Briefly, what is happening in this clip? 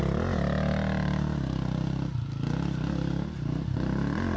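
Dirt bike engine revving hard, its pitch rising and falling over and over as the throttle is worked.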